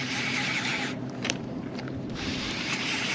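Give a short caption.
Baitcasting reel being cranked on a steady retrieve: a rubbing, whirring noise of the spool, gears and braided line.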